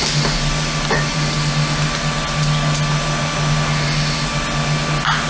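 Background of a taped interview recording: a steady low electrical hum under even hiss, with a faint click about a second in and another about five seconds in.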